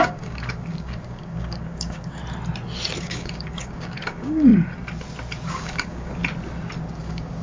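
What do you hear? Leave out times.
Close-miked chewing of a mouthful of fried rice, with scattered sharp clicks and small mouth sounds over a faint steady low hum.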